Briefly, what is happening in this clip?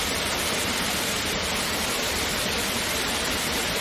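Waterfall rushing steadily: a dense, even wash of falling water with no breaks or changes.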